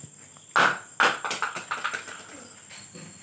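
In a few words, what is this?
humming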